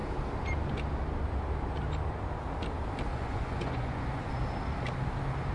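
Steady low hum of distant city traffic, with faint, scattered light ticks over it.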